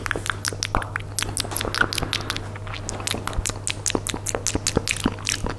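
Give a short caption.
ASMR mouth sounds made right at a furry-windscreened microphone: rapid clicks and smacks of lips and tongue, with a steady low hum underneath.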